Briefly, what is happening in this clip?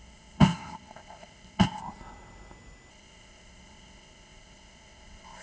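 Near quiet.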